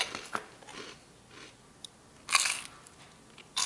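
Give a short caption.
Crisp crunches of toasted sourdough Japanese milk bread (shokupan) being bitten: several short crunches.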